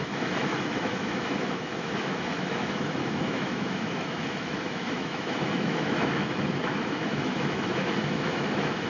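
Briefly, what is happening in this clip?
A tall waterfall falling onto rocks and into a plunge pool: a steady, loud rush of water with a deep rumble, unbroken throughout.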